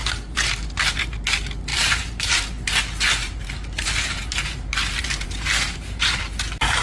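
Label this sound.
fried fish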